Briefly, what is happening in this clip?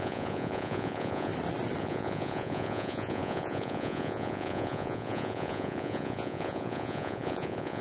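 A dense fireworks barrage: many rapid cracks and pops that run together into a continuous din, with no let-up.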